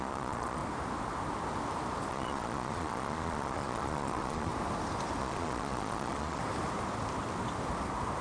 Contención Island Day 41 inner southwest - Walking to the sounds of Contención Island Day 41 Sunday February 14th
The Drive Westfield Drive Fernville Road Park Villas
Road noise
drifted in on the wind
Little moves
in the cold-gripped cul-de-sac